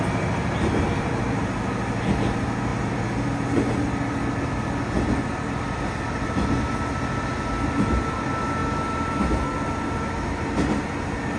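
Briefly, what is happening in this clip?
Tosa Kuroshio Railway 8000-series diesel railcar under way.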